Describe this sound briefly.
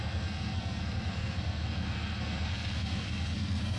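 Diesel-electric freight locomotives approaching, led by an EMD SD40-2 with its 16-cylinder two-stroke prime mover.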